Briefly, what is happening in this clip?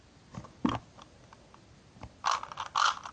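3x3 Rubik's cube being turned by hand to solve it: plastic layers clicking and scraping.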